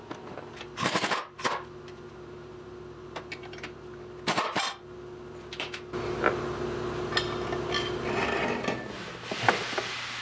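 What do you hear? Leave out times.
Ratchet wrench clicking in short runs as the bolts holding a bracket to the transmission are worked loose, with a steady hum underneath.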